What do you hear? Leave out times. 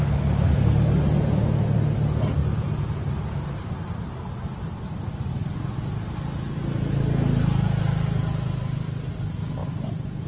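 Motor-vehicle traffic.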